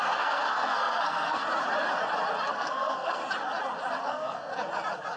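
Studio audience laughing after a joke, loud at first and slowly dying away.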